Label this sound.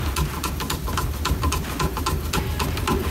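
screwdriver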